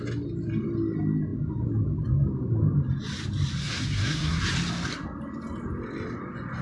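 Hand float scraping over wet cement render on a block wall in two hissing strokes: a short one at the start and a longer one from about three to five seconds in. A low rumble runs underneath.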